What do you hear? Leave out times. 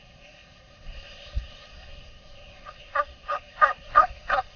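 Wild turkey yelping.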